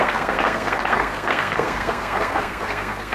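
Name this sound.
audience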